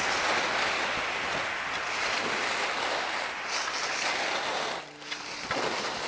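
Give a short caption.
Steady rushing wind noise on the microphone, of the kind picked up while skiing downhill.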